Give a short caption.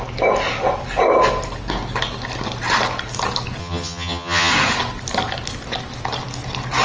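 A Doberman licking and chewing a raw turkey breast in a ceramic bowl, with wet, irregular licking and gnawing sounds.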